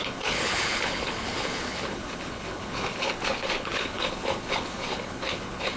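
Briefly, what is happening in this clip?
Small clicks and taps of hands handling a vape mod and unscrewing a rebuildable tank atomizer from its threaded 510 connector.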